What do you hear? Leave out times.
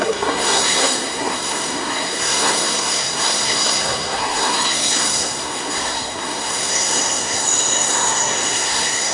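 Train wheels squealing against the rails over the train's rolling noise.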